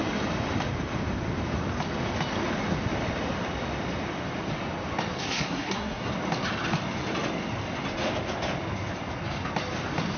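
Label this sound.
freight train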